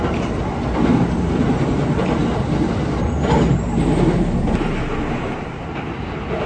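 Electric commuter train running along the line, heard from inside the carriage: a steady rumble of wheels on rails and running gear, easing off slightly about five seconds in.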